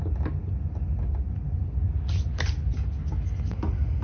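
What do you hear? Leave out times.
Small bulbs being pulled from and pushed into the plastic socket strip of a 2010 Honda Pilot's third brake light: scattered clicks and short scrapes of plastic, over a steady low hum.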